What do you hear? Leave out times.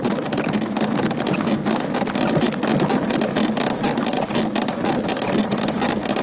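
Trek Top Fuel 9.9 SSL full-suspension mountain bike being ridden over dirt, heard close to the frame: a continuous run of fast clicks and rattles from the bike, with tyre noise over the ground. The bike has a creak that the rider is trying to capture.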